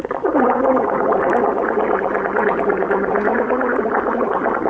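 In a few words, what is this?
gargling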